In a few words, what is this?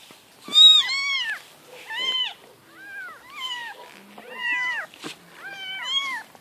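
kitten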